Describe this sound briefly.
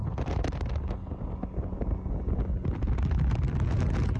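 Wind buffeting the microphone on a bass boat running at speed across a lake, with the outboard motor and hull noise underneath.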